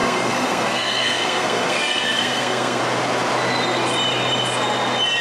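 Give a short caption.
SRT Red Line electric multiple-unit train (Hitachi AT100) running alongside the platform and braking to a stop.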